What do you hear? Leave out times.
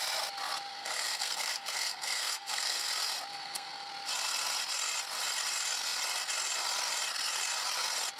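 A flat turning chisel cutting a spinning wooden blank on a wood lathe: a steady, loud scraping hiss. It breaks off briefly several times as the tool leaves the wood, and in those gaps a steady whine of the running lathe shows through.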